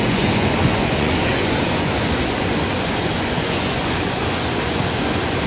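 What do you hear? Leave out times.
Road traffic ambience.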